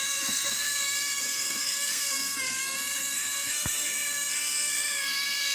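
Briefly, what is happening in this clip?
Small electric motor driving a LEGO Technic gear train, a steady high-pitched whine that wavers slightly in pitch, with a few light clicks from the mechanism.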